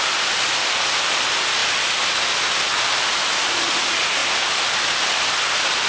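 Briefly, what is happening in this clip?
Steady rush of falling water from the pool's water feature: an even, unbroken hiss.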